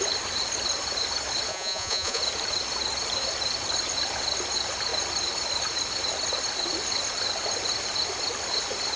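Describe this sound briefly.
River water flowing steadily, under a continuous high-pitched chorus of crickets trilling.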